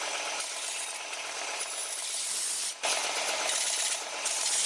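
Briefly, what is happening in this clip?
Stand-mounted belt sander grinding an old steel cleaver blade pressed against the running belt: a steady abrasive hiss, broken briefly a few times as the blade comes off the belt. This is the grinding stage of the restoration, taking the rust and pitting off the blade.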